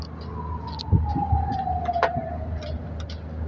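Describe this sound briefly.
Small metallic clicks and taps as a manifold gauge hose fitting is threaded onto the charging port of a running split AC outdoor unit, over a steady low hum.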